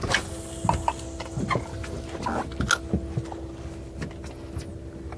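A string of short clicks and knocks from handling a spinning rod and reel aboard a small boat, over a steady low hum.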